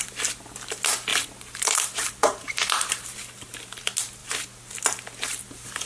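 Hands squishing and pressing a clay slime mixed with foam beads: a run of irregular sticky pops, clicks and crackles, densest about a half to two and a half seconds in.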